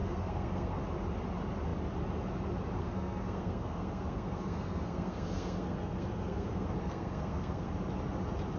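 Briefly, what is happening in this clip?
Diesel engine of a standing passenger train idling, a steady low drone with a continuous hum.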